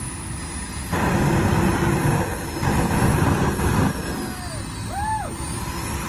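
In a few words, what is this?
jet turbine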